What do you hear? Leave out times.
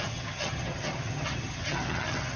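Caledonian Railway No.419, a 0-4-4 tank steam locomotive, passing under way: regular exhaust chuffs over a steady hiss of steam.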